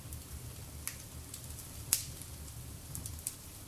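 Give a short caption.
Open wood fire of pine cones, pine and holm oak logs burning and crackling, with scattered sharp pops over a steady low rumble.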